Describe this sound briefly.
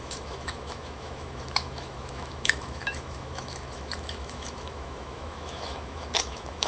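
A person chewing and biting food close to the microphone, here stir-fried tteokbokki with squid balls and green onion.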